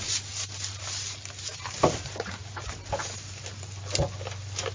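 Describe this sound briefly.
Nigerian Dwarf goats feeding at a hay rack: rustling hay with irregular sharp knocks and clicks as they pull hay and shove each other at the feeder, over a steady low hum.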